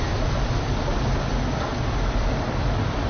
Recording by my Neumann TLM102 inside room, near opened window